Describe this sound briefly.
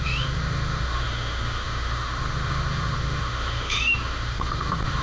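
Three-week-old kittens playing: three brief high squeaks, over a steady low hum with scattered small clicks.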